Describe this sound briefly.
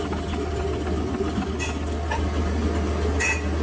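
Metal lathe running, its chuck spinning a heavy metal workpiece with a steady low hum and rumble. A high whine from the turning comes and goes, and there are several sharp metallic clicks.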